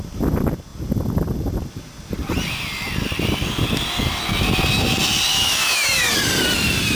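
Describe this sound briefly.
Radio-controlled cars racing on asphalt, their small motors whining up and down in pitch as they speed up and slow down in repeated passes, over low wind rumble on the microphone.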